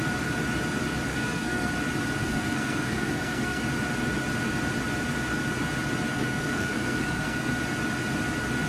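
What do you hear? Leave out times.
Steady drone of projection-booth cooling fans and ventilation, with a thin high whine holding one pitch throughout.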